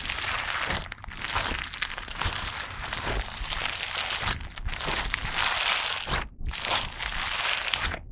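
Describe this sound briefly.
Clear slime loaded with foam beads being squeezed and stretched by hand: a continuous crunching and crackling.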